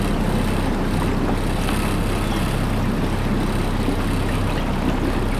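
Boat engine running steadily with a low, even hum as the boat moves along the water.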